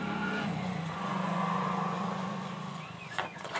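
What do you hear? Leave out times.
Black household sewing machine stitching piping onto fabric.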